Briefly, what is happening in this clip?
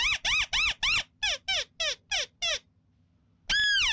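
White-browed crake lure-call recording.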